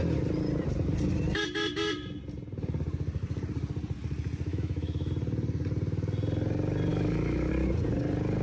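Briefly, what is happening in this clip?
Hero Splendor's single-cylinder four-stroke engine running through a newly fitted Yamaha-style silencer as the bike is ridden.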